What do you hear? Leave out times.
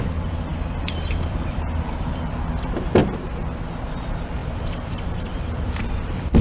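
Steady low hum of a bass boat's electric trolling motor. Four knocks on the boat's deck break through it.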